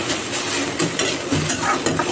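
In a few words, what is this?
frying food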